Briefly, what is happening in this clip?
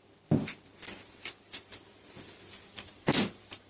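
A British Shorthair cat's tail flicking and thumping on a wooden floor: about seven irregular knocks.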